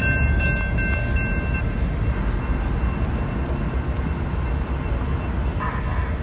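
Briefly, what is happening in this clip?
Light rail train running with a steady electric whine over a low rumble.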